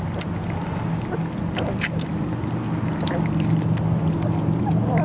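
Three-week-old Vizsla puppies lapping and slurping soft puppy mush from a metal pan, with wet smacking and occasional sharp clicks, over a steady low hum.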